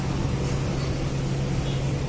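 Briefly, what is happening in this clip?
Loud, steady low drone of a ferry's engine machinery running, heard on the open deck beside the funnel casing.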